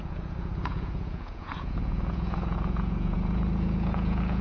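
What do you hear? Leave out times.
Car engine running while the car is driven slowly a short distance, a steady low rumble that swells several times as it pulls.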